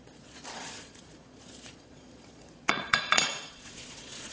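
A glass baking dish knocking and clinking against hard kitchen surfaces, with a quick cluster of sharp ringing clinks about three seconds in, and soft plastic-wrap rustling.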